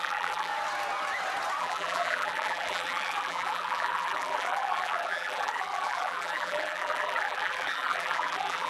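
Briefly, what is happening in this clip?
Sitcom studio audience cheering, whooping and applauding, many voices calling over one another without a break.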